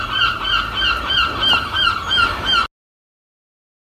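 A bird calling rapidly and repeatedly, about five short calls a second, cut off abruptly near the end.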